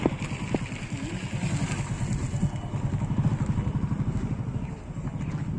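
An engine running with a rapid, even low pulse, with two sharp clicks in the first second and faint voices in the background.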